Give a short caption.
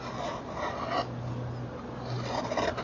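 Hand carving gouge cutting into walnut.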